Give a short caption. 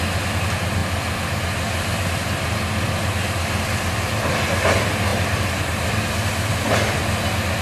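Demolition excavators' diesel engines running steadily under load.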